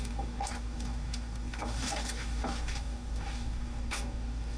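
Small metal clicks and taps, irregular, as greased valve keepers are worked into a spring retainer on a GM Ecotec L61 cylinder head, with the valve spring held compressed by a homemade lever-type compressor. A steady low hum runs underneath.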